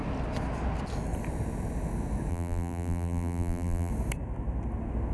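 Road traffic at a street intersection: cars driving past with a steady low rumble. A single sharp click comes a little past four seconds in.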